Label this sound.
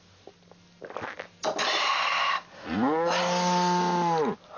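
woman's voice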